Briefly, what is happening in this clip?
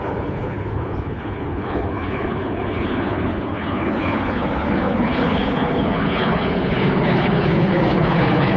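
Airplane taking off, its engine noise growing steadily louder as it approaches, with several whining tones that slowly shift in pitch over the rumble.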